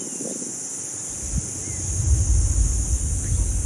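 A steady high-pitched insect drone, with a gusty low rumble of wind on the microphone coming in about halfway through.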